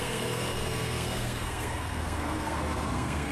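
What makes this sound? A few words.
hair clipper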